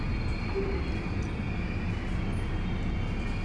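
Seoul Metro Line 1 subway train running between stations, heard from inside the carriage: a steady low rumble with a thin high whine above it.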